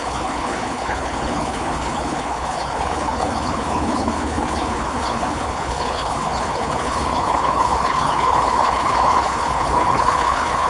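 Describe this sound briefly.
Steady outdoor background noise.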